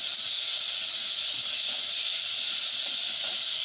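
Chopped tomato, onion, garlic and chillies sizzling in hot oil in a pan: a loud, steady hiss of frying.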